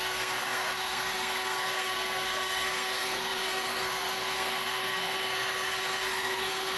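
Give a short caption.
Handheld heat gun switched on with a click.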